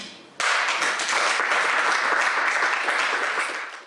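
Audience applauding, starting suddenly about half a second in and dropping away near the end.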